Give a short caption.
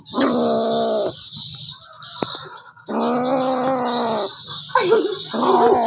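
Kitten growling over a piece of raw chicken while it eats, a food-guarding growl.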